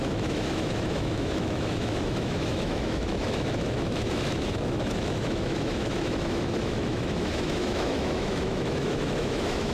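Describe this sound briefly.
Snowmobile engine running slowly with a low, pulsing note.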